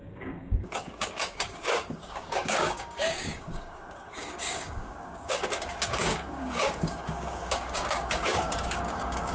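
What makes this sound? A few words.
toy blaster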